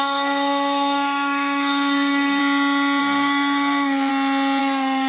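Bauer cordless oscillating multi-tool starting up and running without load. It winds up over about half a second to a steady buzzing pitch, which sags slightly about four seconds in.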